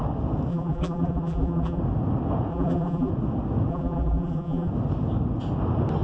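Steady rumble and hiss of a high-speed train running at speed, heard from inside the passenger carriage, with a few faint clicks.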